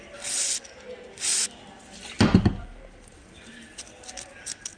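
Aerosol spray fired through a straw nozzle into an old fan's push-button switch: two short hisses, followed by a louder thump. Near the end come several small clicks as the switch's buttons are worked.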